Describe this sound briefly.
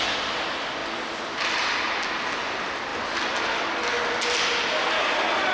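Ice hockey play in an indoor rink: skate blades scraping the ice.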